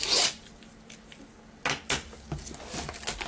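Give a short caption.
Gloved hands handling trading-card boxes and a foil-wrapped card pack: scattered sharp knocks and clicks of cardboard and plastic, with short rustling and tearing of packaging in three clusters.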